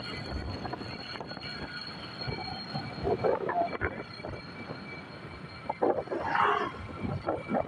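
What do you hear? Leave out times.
Steady noise of a moving vehicle on the road.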